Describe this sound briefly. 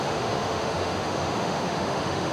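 Distant steady drone of two approaching SD40-3 diesel locomotives, EMD two-stroke engines, with a steady high trilling of insects over it.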